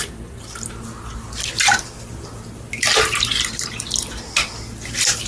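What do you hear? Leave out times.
Muddy water splashing and dripping as a plastic gold pan is dipped, shaken and tilted in a washtub, washing broken-up clay and light gravel out over the pan's lip.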